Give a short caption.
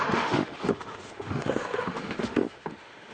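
Goats eating small green feed pieces off a board right at the microphone: crunching and chewing, with knocks of muzzles and hooves on the board.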